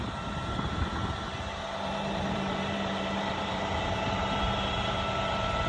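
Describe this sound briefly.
2013 International 7400 dump truck's diesel engine running, with a steady hydraulic whine as the dump box is raised.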